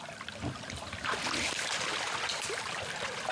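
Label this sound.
wading footsteps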